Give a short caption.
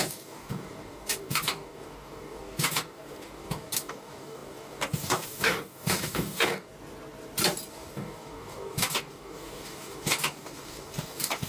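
Rilecart R500 wire calendar-binding machine running, a steady hum under irregular clusters of sharp mechanical clacks and knocks as it binds calendars with wire from its spool.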